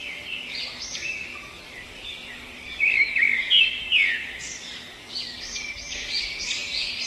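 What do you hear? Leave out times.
Birds chirping.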